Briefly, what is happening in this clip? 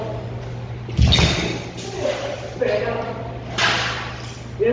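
Indistinct voices over a steady low hum.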